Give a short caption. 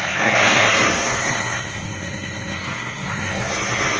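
Small, gentle sea waves breaking and washing up the sand.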